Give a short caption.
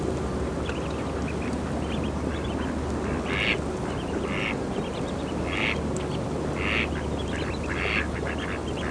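Ducks quacking.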